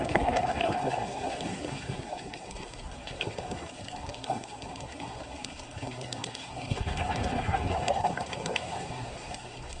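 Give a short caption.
Scuba diver breathing through a regulator underwater, muffled through the camera's waterproof housing.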